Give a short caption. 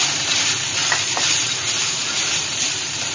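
Ginger-garlic paste and tempering spices sizzling in hot oil in a kadhai, stirred and scraped around the pan with a wooden spatula, with a few light clicks.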